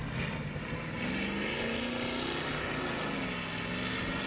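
Small modified racing tractor's engine revving up and easing off as it is driven hard through a tyre slalom, its pitch climbing to a peak about halfway and falling again.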